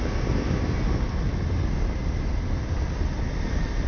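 Suzuki V-Strom 800DE's parallel-twin engine running at a steady pace under way, mixed with a steady low wind rumble on the microphone. A short high tick comes near the end.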